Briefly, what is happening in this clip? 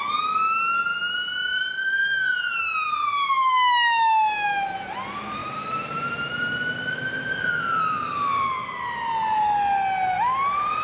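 Scania P280 fire engine's diesel engine running as it pulls out of the station.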